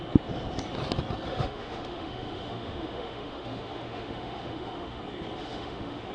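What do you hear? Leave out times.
Steady hum and running-water noise of a live-lobster holding tank's circulation, broken by a few sharp knocks and splashes as the lobsters are handled in the water.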